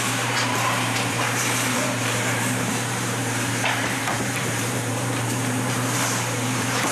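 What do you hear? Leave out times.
Ice hockey play: sticks and puck clacking a few times, with skates scraping, over a steady low hum in the rink.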